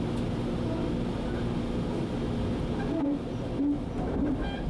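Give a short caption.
Commuter train in motion heard from inside the passenger coach.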